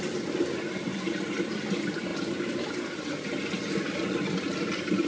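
Steady trickling and bubbling water of a running aquarium.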